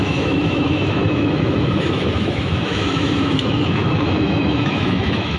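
Passenger train coaches running past close by: a steady noise of steel wheels on the rails.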